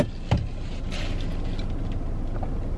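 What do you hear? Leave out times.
Steady low hum of an idling car heard inside its cabin.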